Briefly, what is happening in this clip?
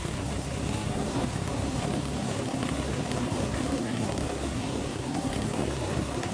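B-25 Mitchell's twin Wright R-2600 radial engines running steadily on the ground, both propellers turning, in a loud, even drone.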